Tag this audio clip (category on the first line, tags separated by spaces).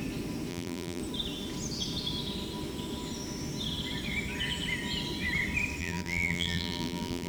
Soundscapes > Nature
modified-soundscape soundscape field-recording artistic-intervention nature weather-data data-to-sound sound-installation Dendrophone raspberry-pi alice-holt-forest natural-soundscape phenological-recording